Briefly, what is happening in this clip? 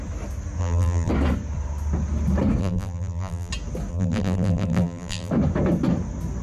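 Steel hand pallet jack being hoisted into a pickup truck bed: a series of irregular metal clanks and knocks.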